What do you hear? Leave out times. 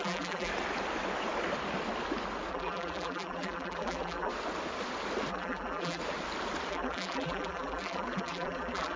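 A shallow, fast-flowing river running over a stony bed: a steady rush of moving water.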